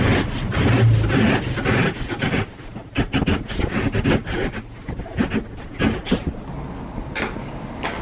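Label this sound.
handsaw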